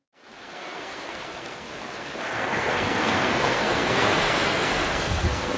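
Sea surf washing on a beach, a steady wash of noise that fades in after half a second of silence and grows louder over the next couple of seconds.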